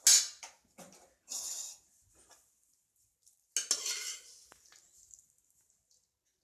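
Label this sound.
spoon and pan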